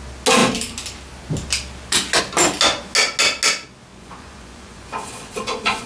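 Sharp metallic clinks of a glue brush knocking against the rim of a metal glue can, about eight in quick succession in the middle. Fainter wooden clicks from the chair's spindles being handled follow near the end.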